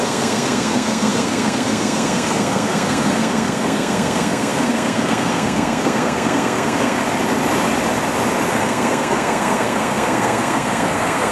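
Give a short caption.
Boeing 777 twin GE90 turbofans running at taxi power: a steady jet noise with a faint high whine over it.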